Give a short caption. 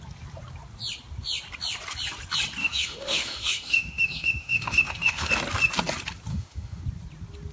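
Water sloshing and splashing as a dog wades in a shallow plastic kiddie pool.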